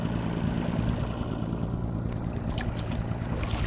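Boat's outboard motor running steadily at trolling speed, with wind and water noise over it. Near the end, a few short splashes as a hooked trout is netted beside the boat.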